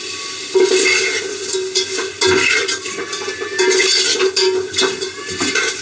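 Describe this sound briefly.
Steel utensils clinking and scraping in a steel pot of fish curry: a cup and a spoon stirring and knocking against the pot, which rings after each knock.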